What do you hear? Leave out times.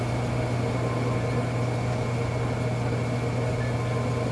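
Electric potter's wheel running at a steady speed: a constant low motor hum with a few faint, steady higher tones over it.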